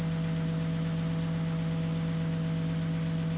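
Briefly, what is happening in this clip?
Backhoe's diesel engine running at a steady speed while its boom carries a load.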